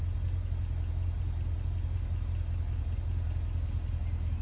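A pickup's engine running low and steady, heard from inside the cab as the truck rolls slowly in traffic.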